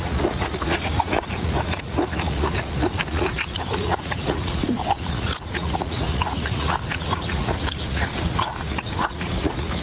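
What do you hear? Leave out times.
Close-up chewing and lip-smacking of rubbery beef tripe: a rapid run of wet clicks and smacks, over a steady low rumble.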